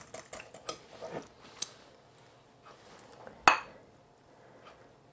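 Metal spoon stirring custard in a glass measuring jug, clinking quickly against the glass, then one sharper clink about three seconds in.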